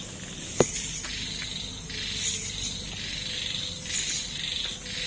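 Night insect chorus: a dense high chirring that swells and fades in patches, with one sharp click about half a second in.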